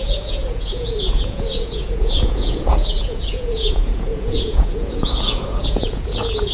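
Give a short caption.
Dawn chorus of songbirds, many high chirps and trills overlapping without a break.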